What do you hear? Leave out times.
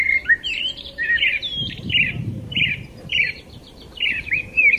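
Several small songbirds singing at once: overlapping quick chirps and rapid trills, with a fainter, lower call running underneath.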